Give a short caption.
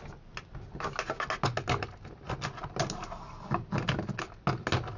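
Hard plastic toy track pieces and a plastic toy being handled on a table.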